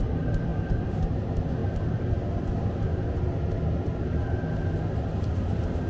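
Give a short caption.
Steady low rumble of bakery machinery.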